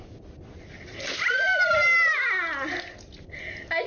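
A bucket of water dumped over a girl's head, splashing about half a second in, and she lets out a loud, high-pitched cry that lasts about a second and a half and falls away.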